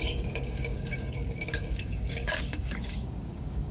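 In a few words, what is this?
pouring water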